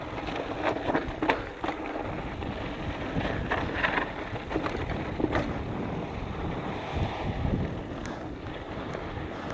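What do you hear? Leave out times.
Mountain bike riding down a rocky, sandy trail: wind rushing over the handlebar-mounted camera's microphone and tyres running over loose dirt, with the bike rattling.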